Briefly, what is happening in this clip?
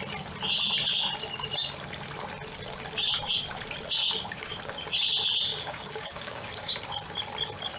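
Several songbirds singing and calling over a steady rushing creek: quick trills and chirps.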